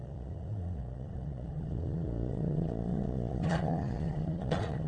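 Steady low rumble of city traffic, with two short knocks about a second apart near the end as workout equipment on the floor is handled.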